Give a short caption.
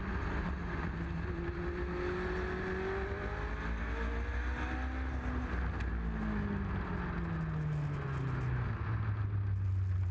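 Legend race car's Yamaha 1200 cc four-cylinder motorcycle engine at racing speed, heard on board with heavy wind noise. The engine note climbs.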